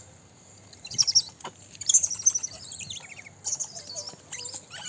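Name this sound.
langur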